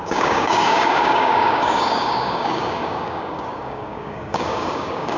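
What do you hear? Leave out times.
Frontenis rubber ball struck by strung racquets and slapping off the frontón walls during a rally.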